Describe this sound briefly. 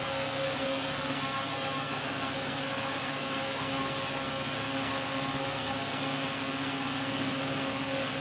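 Diesel locomotives working in notch 8, full throttle, to climb a steep 3.3% grade: a steady engine drone that grows slowly louder as the train approaches.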